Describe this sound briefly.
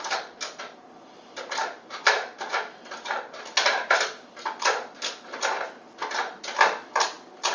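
Hard plastic clicking and clattering as a cavapoo puppy noses and paws at a Kyjen plastic puzzle toy and its removable cups.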